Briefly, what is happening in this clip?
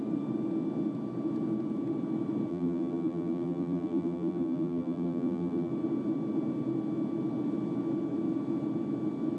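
Cabin noise of a Boeing 757-200 climbing out after take-off: a loud, steady jet engine drone and rush of air.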